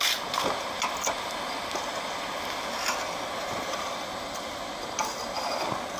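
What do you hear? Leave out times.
Sharp metallic clicks and clinks of steel tools against a hot iron bar and a steel bending jig held in a vise, scattered through.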